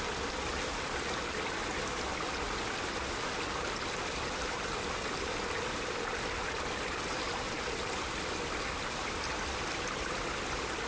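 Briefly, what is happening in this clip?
Small mountain stream babbling steadily over stones.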